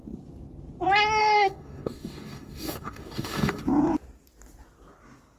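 A cat meowing: one clear call about half a second in that rises and falls in pitch, then a shorter, lower call about three and a half seconds in.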